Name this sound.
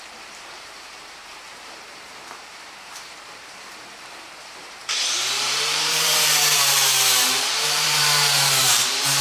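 power tool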